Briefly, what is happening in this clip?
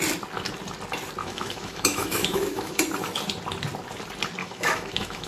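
Mutton curry bubbling under a glass lid.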